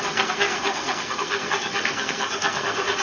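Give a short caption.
Empanadas deep-frying in hot oil: a steady, dense sizzling and crackling of bubbling oil, with a faint steady hum underneath.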